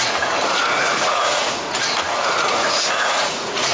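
Heidelberg Windmill platen letterpress running in production, a continuous repeating mechanical clatter. A sharp clack comes about every two seconds as the press cycles, its gripper arms feeding sheets to be printed.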